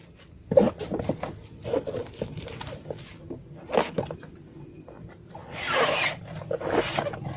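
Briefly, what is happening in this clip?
Plastic shrink-wrap being torn and crinkled off a boxed microphone: irregular crackles and rips.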